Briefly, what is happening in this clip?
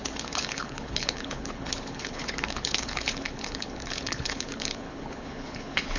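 Crinkling of a candy wrapper being handled, in scattered, irregular crackles over a faint steady hum.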